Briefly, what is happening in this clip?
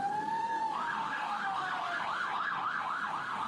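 Fire truck siren: a slow winding tone.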